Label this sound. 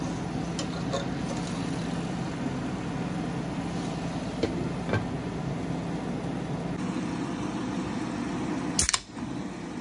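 room noise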